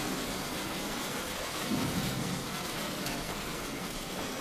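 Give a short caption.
Steady rain with rolling thunder.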